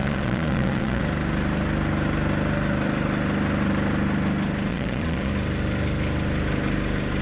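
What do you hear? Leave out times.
An engine running steadily at a constant idle, with an even hum that holds throughout.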